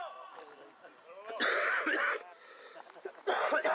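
A person close to the microphone coughing twice, a longer cough about one and a half seconds in and a shorter one near the end, over background voices.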